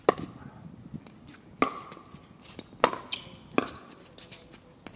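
Pickleball paddles hitting a plastic pickleball in a rally: four sharp hits, each with a brief ring, coming quicker toward the end.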